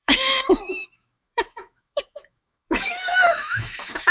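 Hearty laughter: a loud cough-like burst about a third of a second in, a few short breathy chuckles, then sustained laughing from about three seconds in.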